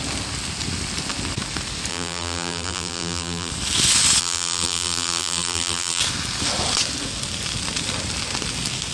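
Venison steaks on a flat rock heated in a campfire, sizzling in a loud hissing burst for about two seconds, starting some three and a half seconds in as a steak is turned over. Under it the wood fire crackles faintly, and a little after the sizzle the burning wood gives one sharp, loud pop.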